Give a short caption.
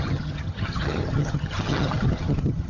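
Kayak paddle strokes dipping and splashing in calm water, one after another, with wind rumbling on the microphone at times.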